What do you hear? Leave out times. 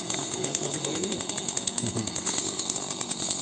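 Petrol pole pruner's engine running steadily at a constant speed.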